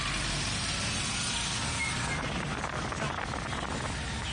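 Boda boda motorcycle taxi engine running steadily under way, amid the noise of street traffic.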